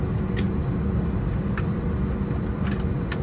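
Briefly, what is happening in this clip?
Steady low cabin hum inside an Airbus A320 standing on its stand.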